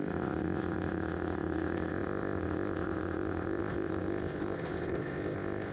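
Motorcycle engine running steadily while riding, a constant engine drone with road noise.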